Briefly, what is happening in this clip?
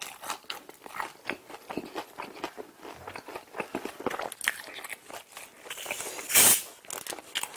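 Close-up eating sounds: crunchy bites and chewing of crispy fried food taken off a skewer, full of sharp crackles.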